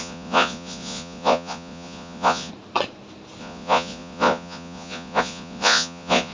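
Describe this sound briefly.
A tarot card deck shuffled by hand.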